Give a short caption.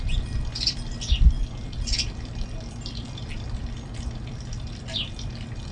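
A flock of finches chirping, many short high calls overlapping throughout, over a steady low rumble. Several low thumps break in.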